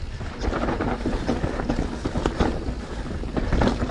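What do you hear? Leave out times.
Downhill mountain bike descending a dry dirt trail: a steady rush of tyres on loose dirt with frequent knocks and rattles from the bike over bumps.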